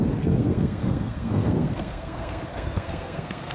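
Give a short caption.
Hoofbeats of a horse cantering on arena sand.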